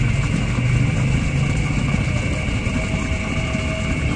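Steady night-time outdoor background: a continuous high-pitched drone over a low rumble, with no distinct events.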